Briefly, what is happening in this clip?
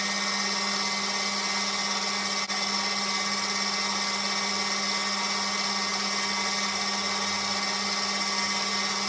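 Metal lathe running steadily at speed while a tool turns down an aluminium bar: an even motor-and-gear hum with a steady whine over it, unchanging throughout.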